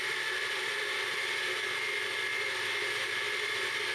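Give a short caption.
BF20 mini milling machine spindle running at about 3200 rpm while an end mill side-cuts 6061 aluminium on a slow hand-fed conventional pass: a steady whine with several high-pitched tones. The setup leaves a rippled finish on the side wall.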